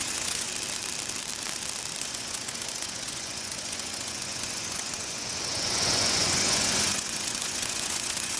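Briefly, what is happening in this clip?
Stearman biplane's radial engine running steadily in flight, mixed with the rush of wind past an open cockpit.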